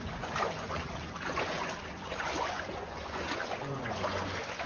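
Wellington boots wading through shallow floodwater on a house floor, the water sloshing and splashing unevenly with each step.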